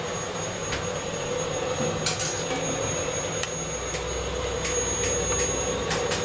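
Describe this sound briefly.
Steady rushing noise of a gas burner firing under a large iron cauldron of boiling samgyetang broth.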